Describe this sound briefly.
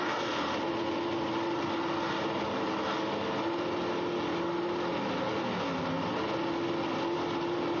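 Two A/Gas gasser drag cars, one a 1955 Chevy, idling and revving loudly at the starting line, their engine pitch held and stepped up and down.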